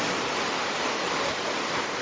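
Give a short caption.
Loud, steady rush of water from a waterfall and the shallow stream pouring over rocks below it, unbroken throughout.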